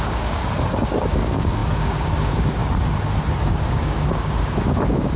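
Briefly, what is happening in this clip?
A vehicle driving through shallow floodwater: water splashing and churning with a low rumble, and wind buffeting the microphone throughout.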